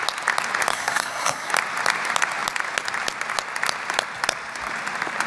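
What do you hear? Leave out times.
Audience applauding.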